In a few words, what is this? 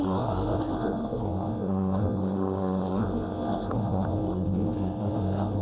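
lawn mower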